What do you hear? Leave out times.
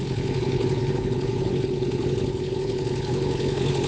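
1987 Honda CBR600F Hurricane's inline four-cylinder engine idling steadily.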